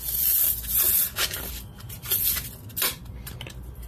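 A roll of P220 sandpaper being handled and unrolled: a few short scraping rustles of the paper, then a sharp click about two and a half seconds in.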